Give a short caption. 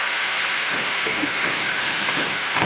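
Food sizzling as it fries in a pan.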